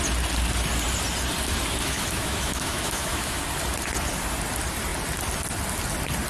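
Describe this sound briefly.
Steady rain falling on a wet, leaf-strewn forest path.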